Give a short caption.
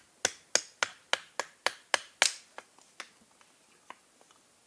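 Hatchet chopping small pieces of firewood into kindling.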